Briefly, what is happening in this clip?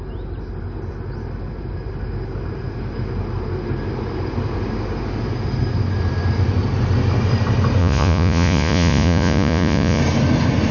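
Diesel locomotive hauling a container freight train.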